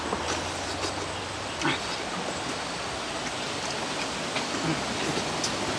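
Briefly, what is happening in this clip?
A person eating roasted bird meat: a few short wet smacks and clicks of biting and chewing over a steady hiss of background noise.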